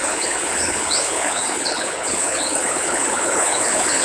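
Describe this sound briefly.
Steady rushing outdoor noise under a gathering thunderstorm, with a constant high insect drone and a few faint bird chirps.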